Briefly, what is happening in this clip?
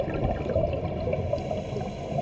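Scuba divers breathing through regulators underwater.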